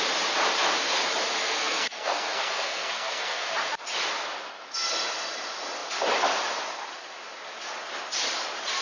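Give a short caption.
Loud sawmill machinery: a steady rushing din of lumber conveyors running.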